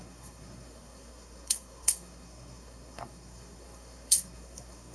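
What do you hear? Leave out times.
A few short, sharp metallic clicks as steel tweezers handle small lock pins from a disassembled pin-tumbler cylinder, over a steady low hum.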